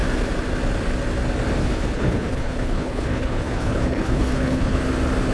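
Yamaha Fazer 150's single-cylinder four-stroke engine running at a steady cruise, its even drone buried in heavy wind rush on the microphone.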